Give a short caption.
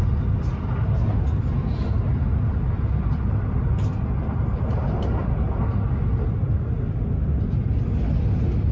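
Steady low rumble of a Kintetsu 80000 series 'Hinotori' limited express train running at speed, heard from inside the passenger cabin, with faint clicks from the wheels on the track.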